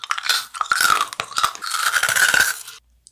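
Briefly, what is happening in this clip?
Close-miked eating of crunchy sugar-shelled candy such as jelly tanghulu: a quick run of crisp crunching bites and chewing.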